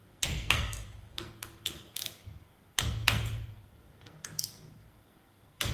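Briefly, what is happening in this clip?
Click-type torque wrench ratcheting on the engine's side-cover bolts.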